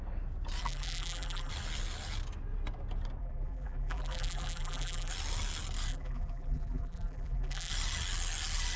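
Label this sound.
fishing reel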